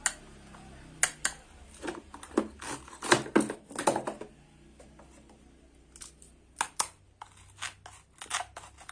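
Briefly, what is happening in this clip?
Toy play-food pieces clicking and clattering as hands pick them up and drop them into a toy bowl, in irregular sharp knocks with short pauses between.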